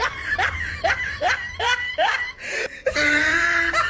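Laughter: a quick run of short, rising syllables, about three a second, then one held high-pitched note about three seconds in.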